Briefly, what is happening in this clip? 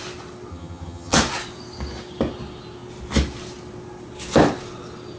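Kitchen knife chopping a tomato on a plastic cutting board.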